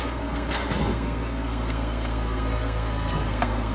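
CAT 312C tracked excavator's diesel engine running steadily under load while it crawls on a steep dirt slope, with a few short clanks and a brief squeak from the machine.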